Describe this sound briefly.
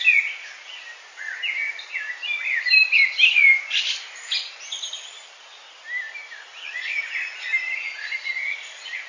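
Wild birds chirping and twittering in many short, quick calls.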